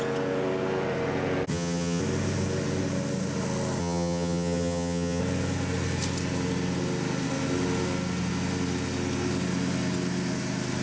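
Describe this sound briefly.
John Deere S120 riding lawn mower's V-twin engine running steadily under mowing load, its blades cutting grass.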